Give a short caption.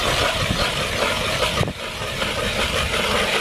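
Hand-cranked ice auger's blades cutting into lake ice: a steady grinding, crunching scrape.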